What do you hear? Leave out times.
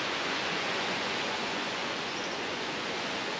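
Sea surf breaking and washing over a rocky, stony shore.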